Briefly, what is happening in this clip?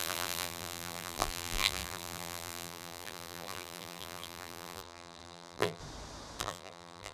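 Water poured through a wire-mesh strainer into a metal tray.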